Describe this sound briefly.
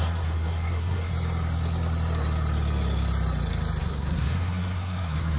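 Komatsu D20P bulldozer's diesel engine running steadily.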